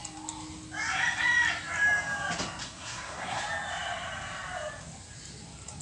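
Rooster crowing, faint: a drawn-out call beginning about a second in, breaking once and carrying on until nearly five seconds in.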